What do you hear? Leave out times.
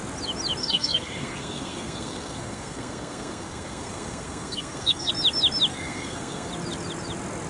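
Mountain river rushing steadily.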